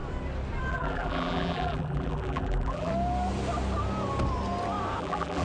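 Heavy surf breaking, with a motor running under it and short distant shouts rising and falling through the middle.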